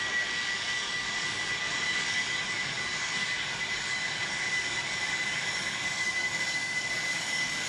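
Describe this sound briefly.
Four Pratt & Whitney PW4056 turbofans of a Boeing 747-400 at takeoff power during the takeoff roll and climb-out: a steady high fan whine over a broad rumble.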